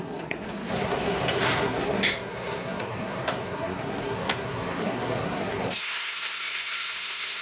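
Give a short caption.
Searing an eye of round roast in a hot cast iron skillet: faint crackling of the heating oil.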